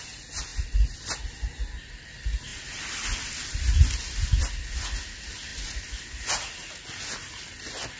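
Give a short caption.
Dry straw rustling and crackling as it is gathered up and moved by hand.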